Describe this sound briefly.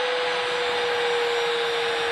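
Mailtank electric wood router running steadily at full speed with no cutting load: a constant whine over the rush of its motor and fan, holding one pitch throughout.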